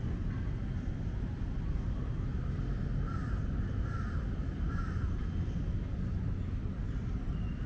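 A crow cawing three times, about a second apart, over a steady low background rumble.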